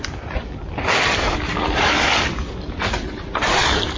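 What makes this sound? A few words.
footsteps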